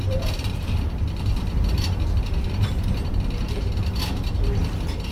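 Steady low rumble of a car ferry pushing through broken sea ice, heard from inside behind the glass, with a few sharp knocks and crunches about a second apart.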